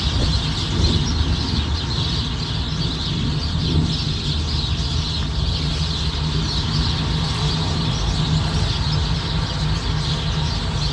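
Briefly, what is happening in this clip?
Steady background ambience: birds chirping over a low, steady hum.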